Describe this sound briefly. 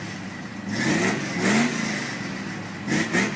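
A classic car's engine idling through its exhaust and blipped several times, each rev rising and falling quickly.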